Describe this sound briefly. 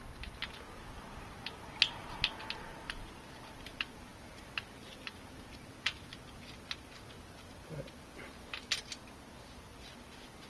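Light metallic clicks and taps, scattered irregularly, as aluminium roller rocker arms and their bolts are handled and set onto the pedestals and pushrods of a Jeep 4.0 cylinder head. One sharper click comes late on.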